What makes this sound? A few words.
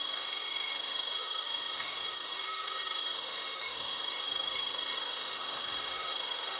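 level crossing bell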